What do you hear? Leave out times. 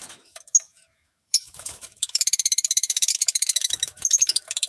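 A flock of Fischer's lovebirds calling.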